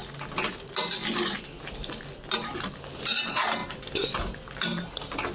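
Metal spoon stirring thick masala gravy in a metal pan, scraping and clinking against the pan in irregular strokes.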